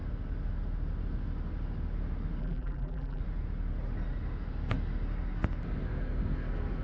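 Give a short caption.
Steady low rumble of railway platform ambience.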